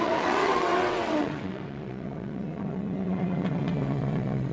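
Car engine revving for about a second and a half, the pitch swinging up and down, then settling into a steady low idle.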